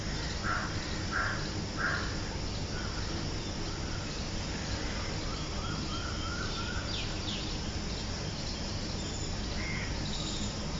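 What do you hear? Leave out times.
Outdoor garden ambience: insects chirping steadily in an even, repeating rhythm.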